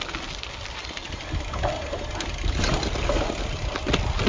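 Gravel bike riding fast over a rough, bumpy dirt trail: a steady rumble of tyres on the ground, with the bike rattling and clattering over the bumps, getting louder as it goes.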